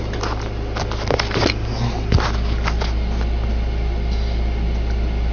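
A few light handling clicks and rustles between about one and two seconds in, over a steady low hum of room equipment.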